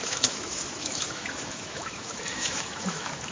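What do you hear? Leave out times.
Water trickling, faint and steady, with two stretches of splashing.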